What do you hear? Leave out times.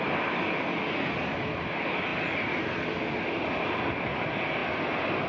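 Airbus A330-900's Rolls-Royce Trent 7000 jet engines running at low taxi power.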